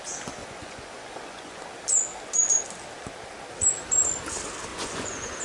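Small birds chirping: short, high-pitched notes, some sliding slightly in pitch, repeated every second or so over the faint steady rush of the river.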